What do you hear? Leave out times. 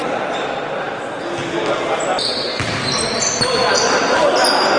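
Futsal being played on a hard sports-hall floor.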